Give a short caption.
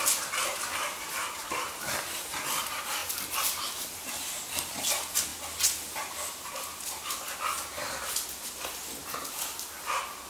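Two dogs play-fighting, vocalizing on and off throughout.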